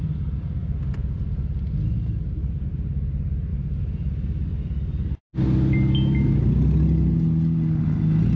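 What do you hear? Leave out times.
Jeep Wrangler engine running low and steady as it crawls through a dirt ditch, under a low rumble.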